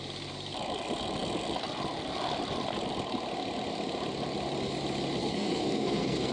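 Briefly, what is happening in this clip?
Steady road and wind hiss from a moving bicycle, picked up by a bike-mounted camera, with a few sharp rattles.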